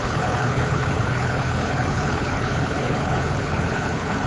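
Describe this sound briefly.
Case IH Farmall 95C tractor's four-cylinder diesel engine running steadily while it works the front loader, scooping and lifting a grab of manure.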